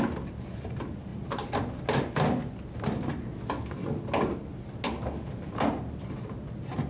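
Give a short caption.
Rubber door boot seal of an LG front-load washer being pulled by hand off the lip of the washer's front panel: an irregular string of knocks and rubbing sounds as the rubber is worked free around the opening.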